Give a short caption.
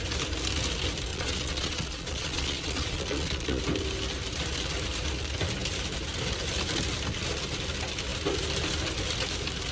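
Heavy rain mixed with hail pelting a car's roof and windscreen, heard from inside the cabin as a dense, steady rattle of countless small impacts.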